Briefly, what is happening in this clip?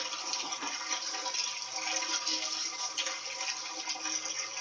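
Consul Maré 7.5 kg top-loading washing machine draining before its spin.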